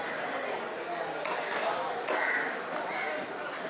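Heavy steel cleaver chopping a barracuda into steaks on a wooden log chopping block: sharp chops about a second in and again just under a second later.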